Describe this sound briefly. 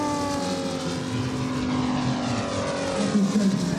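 Several giant-scale model warbirds with Moki radial petrol engines flying past together at full power. Their engine notes overlap and slide in pitch, mostly falling, as each plane passes by.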